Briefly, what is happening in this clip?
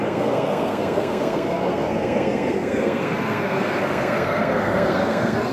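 Hand-held propane torch burning with a steady hiss as its flame scorches the surface of cedar wood. The sound shifts a few times as the flame is moved over the carving.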